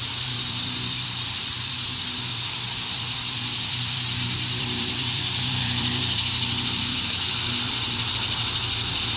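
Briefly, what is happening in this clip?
Steady outdoor ambience: an even, high insect chorus with a low steady hum underneath.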